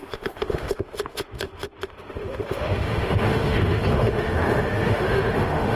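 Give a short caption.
Mountain bike riding down a dirt forest trail, with wind rushing on the microphone and tyre and trail noise.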